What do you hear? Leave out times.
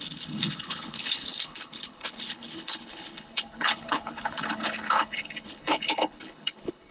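Unboxing noise: a plastic wrapping bag crinkling and cardboard rustling, with many sharp clicks and knocks as a plastic bread maker and its parts are handled.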